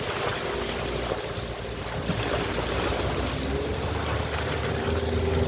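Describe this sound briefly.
Car engine running as the car drives along a muddy, rutted track, its note rising and falling, over a steady rush of tyre and wind noise.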